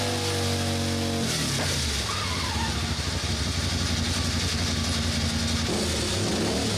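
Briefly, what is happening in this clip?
Suzuki SV650 V-twin engine of a mini rock crawler running in gear, driving its wheels, which spin freely off the ground. The engine is revved up and down several times.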